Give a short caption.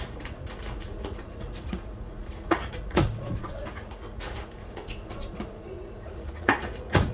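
Trading cards and their packaging handled on a desk: a run of small clicks and taps.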